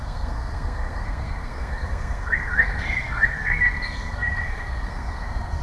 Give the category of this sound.
Soundscapes > Nature